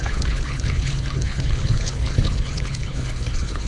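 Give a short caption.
Wind rumbling on the microphone.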